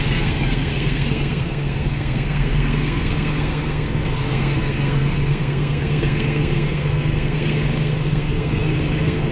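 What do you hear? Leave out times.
Steady running noise of a small motorcycle engine towing a car, with tyre and road noise heard from inside the towed car's cabin.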